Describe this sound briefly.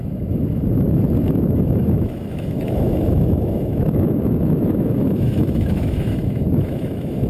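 Wind buffeting a GoPro action camera's microphone during a fast downhill run on snow, with the hiss of sliding over the groomed slope.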